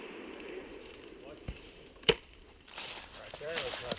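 A single sharp .22 rifle crack about two seconds in, over low rustling, with faint whines near the end.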